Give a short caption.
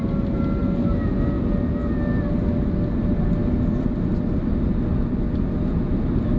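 Cabin noise inside an Airbus A340-500 on final approach: a steady rush of air and engine noise from the Rolls-Royce Trent 500 engines, with a faint engine hum whose pitch drifts slightly down and back up as thrust is adjusted.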